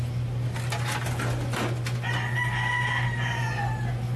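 A rooster crowing once, one long call starting about halfway through and tailing off, over a steady low hum; a sharp click sounds just before the crow.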